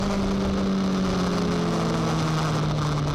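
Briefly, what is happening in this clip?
Onboard sound of a supersport motorcycle's engine at speed, its pitch falling and rising again and again as the rider rolls off and back on the throttle, with wind rushing over the microphone.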